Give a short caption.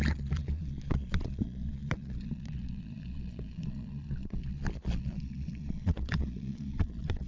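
Motorboat running under way: a steady low engine rumble and hum, broken by frequent sharp slaps of water against the hull.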